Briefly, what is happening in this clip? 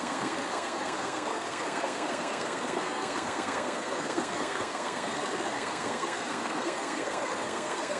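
Shallow rocky stream spilling over small cascades between boulders: a steady rush and babble of running water.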